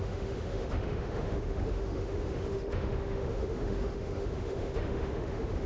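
A steady low droning rumble with a held hum through it, broken by a few faint clicks.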